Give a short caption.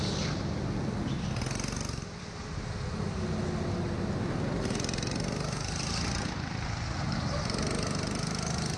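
Go-kart engine running hard under the seat, with its note rising and falling through the corners, and a few short high tyre squeals.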